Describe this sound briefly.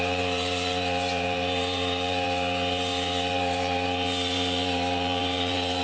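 Backpack brush cutter engine running steadily at working speed while cutting tall wet grass, its pitch holding even.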